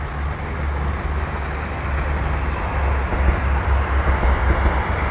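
O gauge model trains running on a garden railway: a steady whirring rumble of wheels and motors on the track, getting a little louder about halfway through.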